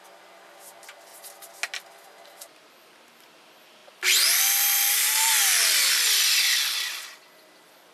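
A couple of sharp clicks, then a sliding compound miter saw starts up about four seconds in and cuts through a strip. Its motor whine climbs, holds, and winds down as the blade spins to a stop about three seconds later.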